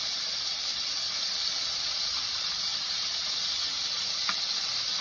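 Flour-coated chicken livers deep-frying in hot oil: a steady sizzling hiss, with one faint click near the end.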